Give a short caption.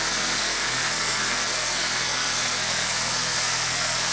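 Yanmar EG225 tractor's diesel engine running steadily while it pulls a drive harrow through a flooded rice paddy, with the harrow churning mud and water.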